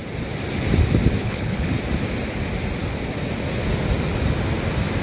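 Heavy storm surf breaking and washing up the beach, with strong wind buffeting the microphone in low rumbling gusts. The sound swells within the first half-second and stays loud.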